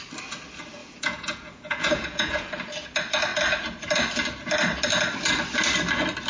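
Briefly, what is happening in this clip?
Screwdriver turning a small M4 countersunk machine screw into a metal front panel: two isolated clicks.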